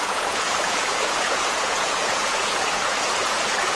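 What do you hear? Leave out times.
Steady rush of a running stream.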